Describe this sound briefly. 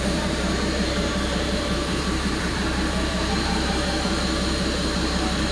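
Metre gauge DMU's diesel engine idling with a steady drone during refuelling.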